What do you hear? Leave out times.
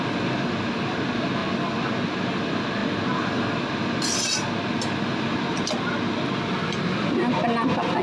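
Noodles stir-frying in a wok over a gas flame: a steady frying noise, with a perforated ladle clinking and scraping against the pan a few times as the noodles are tossed.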